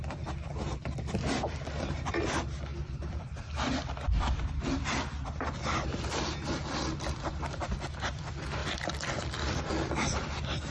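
Soft rustling and scraping of hands and blanket being handled, with a dull thump about four seconds in, over a low steady hum.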